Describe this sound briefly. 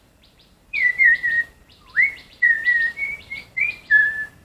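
Black-collared starling singing: loud whistled, sharply slurred phrases mixed with harsh notes, in two bouts.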